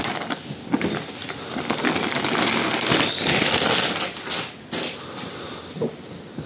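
Clear plastic bag crinkling and rustling as a folded polyester football jersey is slid out of it, loudest about three to four seconds in, then a few soft rustles as the shirt is handled.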